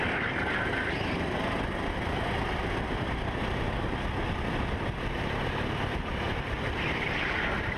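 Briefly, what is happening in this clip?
Racing kart engine running hard at race speed, heard from onboard with the rush of air around the kart.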